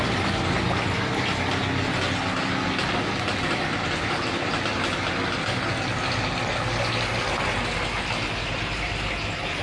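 Steady running water from a fish pond with a low hum underneath, growing slightly quieter toward the end.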